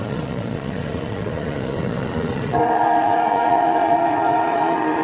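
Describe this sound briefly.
Amtrak train of double-deck Superliner passenger cars rolling past, with a steady rumble and rattle of wheels on the rails.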